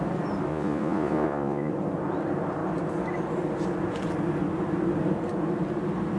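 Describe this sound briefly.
Diesel engines of a slow-moving convoy of Class 56 locomotives running with a steady low drone.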